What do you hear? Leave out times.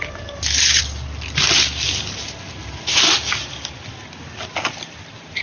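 Litter being gathered up: short crackling rustles and crunches, about six in an irregular series.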